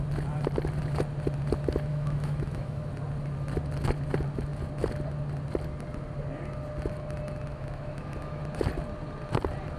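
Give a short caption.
City street ambience with traffic: a steady low hum throughout, broken by scattered sharp clicks and knocks, a few of them loud.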